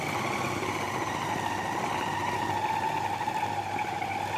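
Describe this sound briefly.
Electric bowl food chopper switching on abruptly and running steadily, its blades grinding raw beef mince with onion and spices into a fine kofta paste.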